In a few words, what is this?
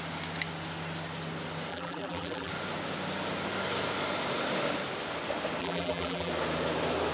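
engine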